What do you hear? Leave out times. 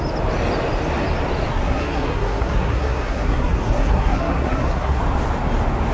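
City street ambience.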